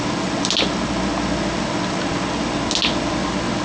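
Hexbright flashlight push-button switches clicked: two quick double clicks, press and release, about a second in and again near three seconds. They step the lights through their brightness modes.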